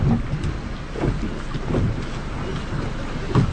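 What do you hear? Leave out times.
Water sloshing and lapping around a small fishing boat, with a few sharp knocks.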